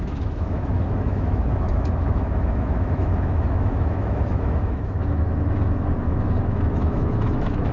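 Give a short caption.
Cab interior of a bus driving on a rough gravel track: a steady low engine drone with road noise and constant rattles and knocks from the bumpy surface.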